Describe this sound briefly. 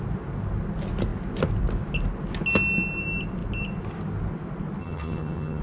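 Multimeter continuity beeps as the test probes touch wire ends.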